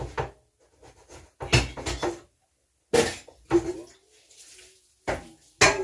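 Metal stovetop kettle and its lid clanking as they are handled and set down on a gas stove, about half a dozen separate knocks a second or so apart.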